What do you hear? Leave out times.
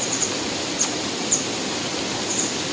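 Steady outdoor background hiss.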